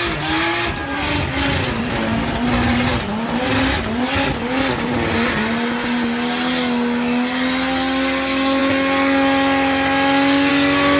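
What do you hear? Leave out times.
Holden VL Calais Turbo's RB30ET turbocharged straight-six revving hard in a burnout, its pitch rising and falling over and over while the rear tyres squeal and fry against the road.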